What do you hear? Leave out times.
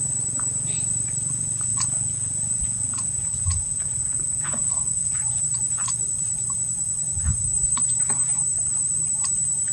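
A steady, high-pitched drone of insects, with scattered faint clicks and rustles.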